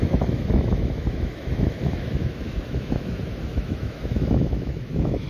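Wind buffeting a phone's microphone in loud, uneven gusts, over the wash of surf breaking on the beach.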